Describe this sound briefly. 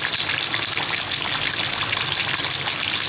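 Chicken afritada simmering in a pan: the tomato sauce bubbles and sizzles steadily with many small pops.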